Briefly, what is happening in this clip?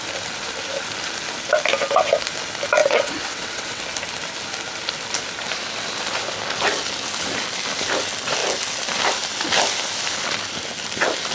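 Chili sizzling in a cast-iron Dutch oven while a wooden spoon stirs it, knocking and scraping against the pot.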